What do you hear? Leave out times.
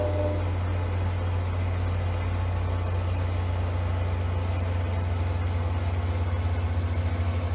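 MBTA commuter rail diesel locomotive and passenger coaches moving past, with a loud steady low engine drone.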